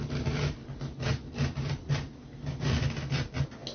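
Carpet being trimmed back with a hand carpet knife along its folded edge: a run of short, irregular scraping and rasping cuts, with the dull rustle and thud of the carpet being handled.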